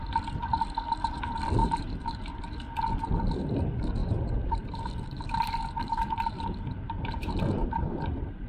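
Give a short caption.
A bicycle riding along a paved street, heard through an action camera mounted on the bike.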